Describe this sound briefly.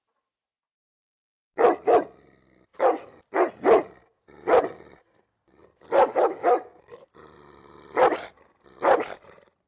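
A dog barking.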